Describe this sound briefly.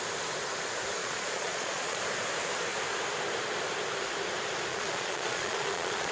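Ocean surf breaking and washing up the beach, a steady rush.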